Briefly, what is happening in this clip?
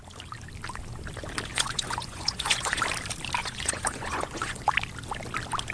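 Many large fish thrashing in shallow muddy water, a dense steady patter of small splashes and slaps.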